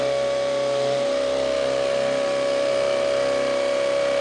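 DeWalt brushless cordless hammer drill boring into a concrete block with a masonry bit, its motor running steadily under load with a high whine and a dense hammering rattle.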